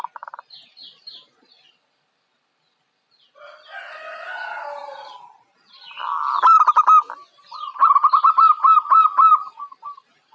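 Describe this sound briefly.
Young zebra dove (perkutut, Geopelia striata) singing: repeated phrases of fast, pulsing coos with short pauses between them, about a dozen phrases in all.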